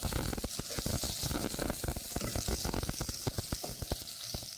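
Raw sliced onions sizzling in hot cooking oil in a pan, just added and still pale, with a steady hiss and many quick crackles and pops as they are stirred with a wooden spatula.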